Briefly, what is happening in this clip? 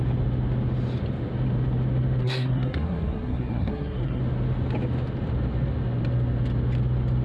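Steady car-cabin noise while driving at low speed: a low engine and road hum over even tyre noise.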